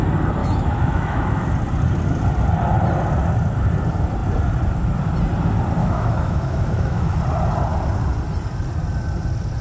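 Jet airliner's engines rumbling steadily as it departs, easing off slightly near the end.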